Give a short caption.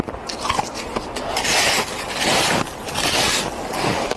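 Bites taken from a snowball and chewed.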